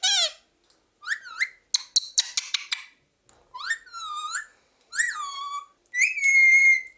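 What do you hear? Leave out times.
Alexandrine parakeet whistling: a string of short whistles that slide up and down in pitch, broken by a few bursts of harsh, raspy chatter.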